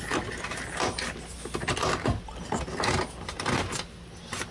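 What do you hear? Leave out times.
Plastic clicks and knocks as a Fox Body Mustang's power window and lock switch panel is handled and pressed into the door trim.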